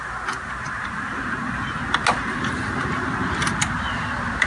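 Clicks of a coolant hose and its clamp being worked by hand onto a thermostat housing outlet: one sharp click about two seconds in and two quick clicks near the end, over a steady low rumble.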